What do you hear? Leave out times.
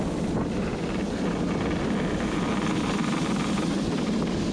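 Steady low rumble of a gravity luge cart's wheels rolling fast down a wet track, mixed with wind rushing over a helmet-mounted GoPro's microphone.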